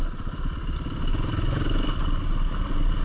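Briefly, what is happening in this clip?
Enduro dirt bike engine running while being ridden along a rough trail, the engine note rising and falling, with clattering from the bike over the ground.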